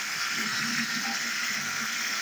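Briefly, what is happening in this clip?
Motorized toy train running around a plastic track: a steady high whirr of its small motor and gears with the rattle of its wheels and cars, swelling and fading a few times.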